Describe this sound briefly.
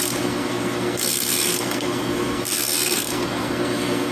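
A ratchet driving a tap through the threaded head-bolt holes of a cast-iron Caterpillar 1693 engine block, clicking now and then as it is worked back.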